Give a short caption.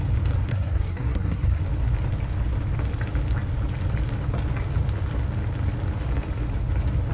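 Grouper-head soup boiling hard in a metal pan: a steady bubbling crackle with many small pops over a constant low rumble.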